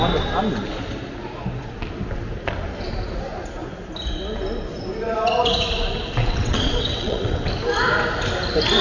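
Handball game sound in a sports hall: the ball bouncing and thudding on the court floor, short high shoe squeaks near the start and again near the end, and shouts from players and spectators in the second half.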